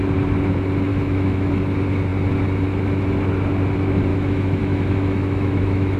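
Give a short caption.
Motorcycle engine running at a steady cruising speed, an even drone with road and wind noise and no change in pitch.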